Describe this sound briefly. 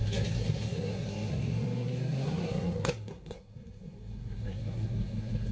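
1974 Chevrolet Monte Carlo's 350 cubic-inch V8 idling through a true dual exhaust with Flowmaster Super 44 mufflers and no catalytic converter.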